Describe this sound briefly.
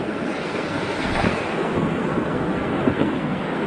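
Shallow surf washing over a coral reef flat, a steady wash of water with wind buffeting the microphone. A few faint clicks sound over it.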